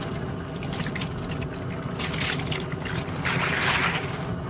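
Live crawfish poured by the basketful into a pot of boiling water, shells clattering and splashing into the aluminium strainer basket in two surges, about two seconds in and again about three and a half seconds in, over a steady rush from the boiling pot.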